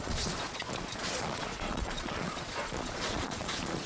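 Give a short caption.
Footsteps of a walker and several leashed dogs crunching through snow, an irregular patter of soft steps.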